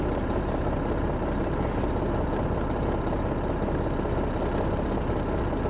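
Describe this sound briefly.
Detroit Diesel Series 60 EGR inline-six diesel of an MCI D4500 coach idling steadily.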